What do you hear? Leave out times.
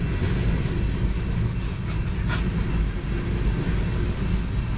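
Empty covered hopper cars of a freight train rolling past: a steady, loud rumble of steel wheels on rail.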